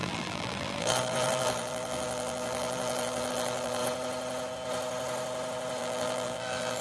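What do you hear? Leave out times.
Metal lathe turning a steel axle shaft.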